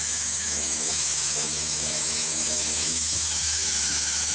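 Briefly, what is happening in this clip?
Tornador compressed-air cleaning gun spraying against a car's fabric headliner at about 10 bar to lift the dirt out: a loud, steady hiss with a low hum underneath.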